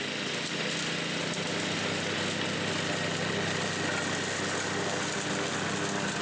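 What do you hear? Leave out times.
PowerSmart 209cc gas walk-behind mower running with its blade spinning, freshly started for the first time, while it bags leaves and grass.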